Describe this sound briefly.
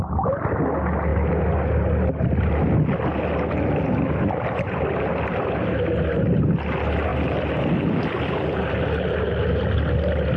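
Underwater sound from a camera held below the surface beside a moving motorboat: a dense rush of water over a steady low hum of the boat's motor and propeller.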